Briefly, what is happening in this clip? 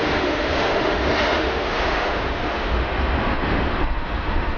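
Boeing 747-400 airliner touching down and rolling out on the runway, its four General Electric turbofan engines running with a loud, steady jet noise.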